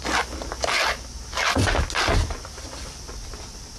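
Cat play with a wand toy in a cardboard box: a few short scraping rustles as the toy is swept across the floor and the cat shifts against the cardboard, with two soft thumps about two seconds in.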